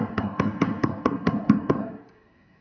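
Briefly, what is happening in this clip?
Rapid light hammer taps on a chisel, cutting a mortise in hardwood for a bronze gudgeon.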